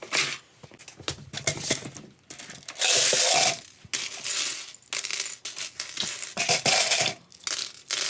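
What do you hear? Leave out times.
Plastic LEGO pieces rattling and clattering as a bin of bricks is rummaged through by hand. The clatter comes in bursts with short pauses between them.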